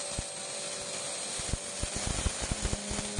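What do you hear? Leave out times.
Stick vacuum running steadily with a high motor whine as it sucks up a crunchy mix of confetti and glitter from carpet. The pieces crackle and rattle as they go up into the vacuum.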